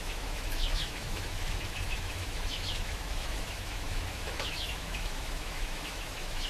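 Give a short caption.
Light rain falling steadily, with a bird chirping over it.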